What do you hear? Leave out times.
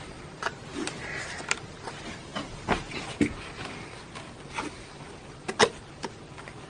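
Small wooden knocks, clicks and rubbing as a child's hands handle the wooden dollhouse's little hinged windows, scattered irregularly throughout.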